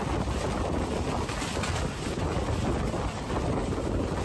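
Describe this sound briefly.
Passenger train running at speed: a steady rumble of wheels and track noise, with wind buffeting the microphone.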